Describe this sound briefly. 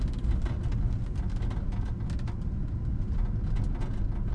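Light truck driving.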